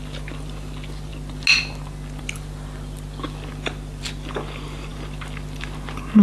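A fork clinks once, sharply, against a ceramic bowl, then a mouthful of the dish is chewed quietly, with a few small clicks. Near the end comes a short falling 'mm' of approval, over a faint steady electrical hum.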